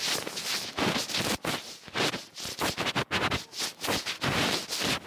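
Footsteps crunching in packed snow close to the microphone, about two steps a second at a walking pace.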